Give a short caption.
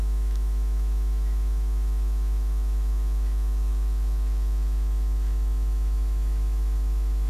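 Steady low electrical hum, the mains hum of the recording, with faint unchanging tones above it and no other sound.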